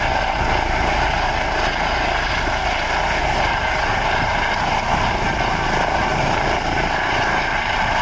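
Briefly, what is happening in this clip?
Eurocopter EC135 helicopter hovering low as it comes in to land, its turbine and shrouded tail rotor giving a steady high whine over the rotor noise.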